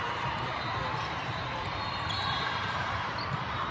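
The steady, echoing din of a busy indoor volleyball hall, with a volleyball being played during a rally and one sharp hit near the end.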